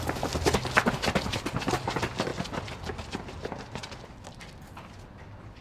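Quick running footsteps on pavement that grow fainter and fade away over about five seconds, as a runner flees down the alley.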